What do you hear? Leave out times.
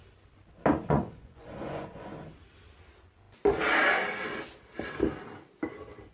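Birch plywood strips being handled on a workbench: irregular wooden knocks, taps and rubbing as pieces are moved and set down.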